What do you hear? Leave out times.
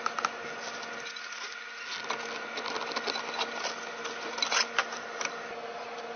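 Light clicks, taps and rubbing of a rubber multi-rib drive belt being handled and threaded over engine pulleys by gloved hands, with a few short squeaks, over a steady background hum.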